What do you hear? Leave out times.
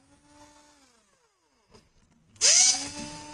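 Small electric screwdriver spinning in about six short runs, each winding up and winding down in pitch, backing out the battery screws inside an opened laptop.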